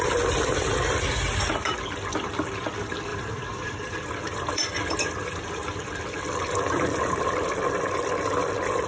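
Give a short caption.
Slotted metal spoon stirring and scraping in a pot of thick curry gravy, breaking up whole cooked cauliflower, with a few sharp clinks of metal on the pot, over a steady background hum.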